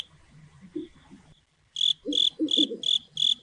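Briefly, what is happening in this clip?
Cricket chirping faintly.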